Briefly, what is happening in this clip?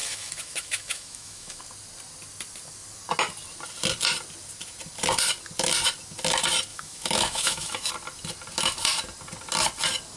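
Kitchen clatter during food prep: a knife and hands clicking and tapping against ceramic plates and a metal tray in irregular runs of sharp clicks.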